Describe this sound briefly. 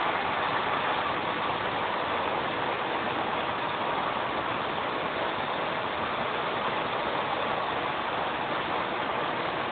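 Steady, even whir of server equipment fans in a server room.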